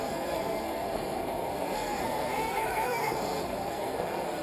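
Several 1/8-scale nitro RC buggy engines buzzing together in a dense, steady drone, with one engine's pitch wavering rapidly up and down as it is throttled about halfway through.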